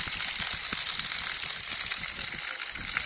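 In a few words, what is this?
water spray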